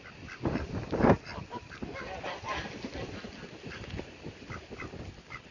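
Ducks calling in a string of short, repeated quacks, with a brief loud rush of noise about half a second in.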